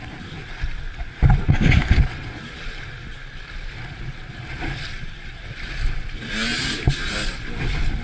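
Enduro motorcycle engine running as the bike rides through muddy water, with a few loud knocks about one and a half seconds in. From about six and a half seconds in, the engine revs up and down repeatedly as the bike climbs a bank.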